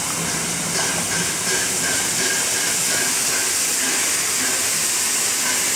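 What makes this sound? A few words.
steam locomotive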